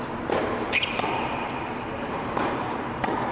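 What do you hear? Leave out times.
Tennis rally.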